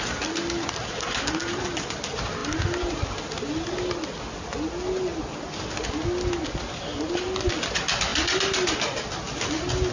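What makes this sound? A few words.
pigeon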